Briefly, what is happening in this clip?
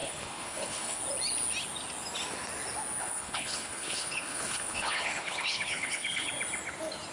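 Call recording for the Australian Little Bittern: runs of short low notes among other wetland bird calls, over a steady high insect buzz.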